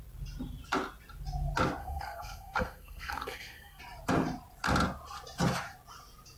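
Hands working inside an open desktop computer case, prying the processor out of its motherboard socket: about six sharp clicks and knocks of metal and plastic with scraping handling noise between them. It quietens near the end.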